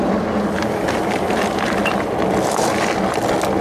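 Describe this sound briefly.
Fat tyres of an electric bike rolling over a bumpy gravel trail: a steady rolling rumble with a low steady hum beneath it and many scattered sharp clicks of stones and rattles.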